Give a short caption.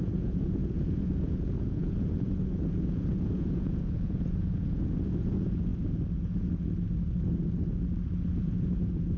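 A camera drone's motors and propellers giving a steady hum over a low rumble, heard from on board while it hovers and drifts.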